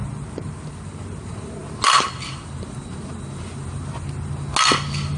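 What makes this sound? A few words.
softball bat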